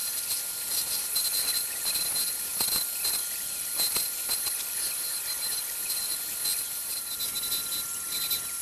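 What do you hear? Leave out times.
Wood lathe spinning a wooden handle while a flat turning chisel held on the tool rest shaves it: a steady high hiss with fine crackle, over a thin steady tone.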